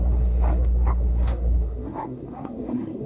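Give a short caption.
Pen strokes on paper in a spiral grid notebook.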